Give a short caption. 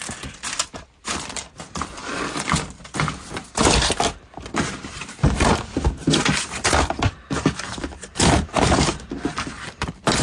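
Papers, sticker sheets, tissue paper and notebooks being shuffled and gathered up on a wooden desk: rustling and crinkling of paper and plastic with scattered thunks as things are set down, and several sharper knocks.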